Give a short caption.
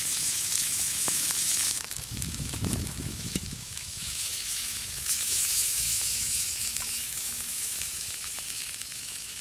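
Beef steak sizzling on a hot flat stone over a wood fire: a steady hiss with scattered small pops and crackles.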